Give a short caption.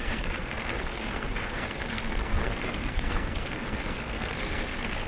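Mountain bike riding along a gravel path: tyres rolling over the grit with a fine crackle, under steady wind rumble on the helmet-mounted camera's microphone.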